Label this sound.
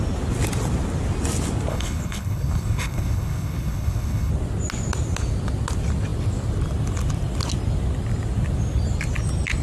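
spoon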